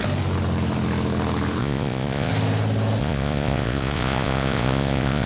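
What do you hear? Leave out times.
Messerschmitt Bf 109's V12 piston engine running just after it has caught, with a loud, rough note.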